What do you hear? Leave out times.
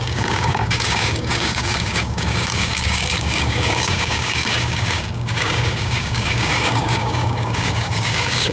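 Plastic bubble-wrap packaging crinkling and crackling as a new blower motor resistor is unwrapped, with the rustle of a cardboard parts box and scattered sharp clicks, over a steady low hum.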